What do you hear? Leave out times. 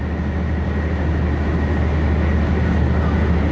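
Metropolitan express train running at speed, heard from inside the driver's cab as a steady rumble with a faint high steady tone.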